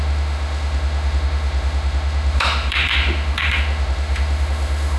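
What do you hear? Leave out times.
Snooker balls clicking.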